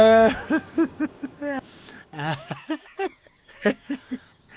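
Men's voices laughing and chuckling in short bursts, with a loud one at the start.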